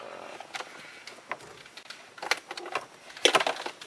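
Hands working a GPS antenna cable and plastic trim inside an open car dashboard: irregular clicks, taps and rustling, with a louder cluster of clicks about three and a half seconds in.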